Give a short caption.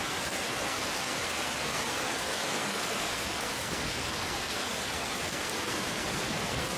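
Heavy rain falling steadily on a pool and wet rock.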